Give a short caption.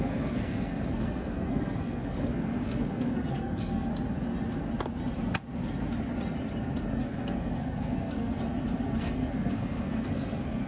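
A steady low rumble, with a handful of sharp taps and knocks as metal sand-casting flasks and patterns are handled.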